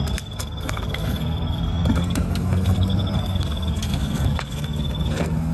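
A cricket-like insect trilling in long runs of rapid pulses at one high pitch, stopping and starting, over a steady low hum. Scattered sharp taps and knocks come from a freshly landed fish flopping on bare ground.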